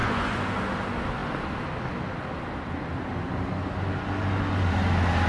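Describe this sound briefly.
City street traffic: motor vehicles passing.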